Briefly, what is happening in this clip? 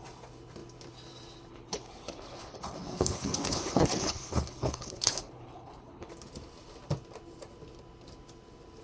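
Cardboard trading-card boxes being lifted off a stack and packed away into a case.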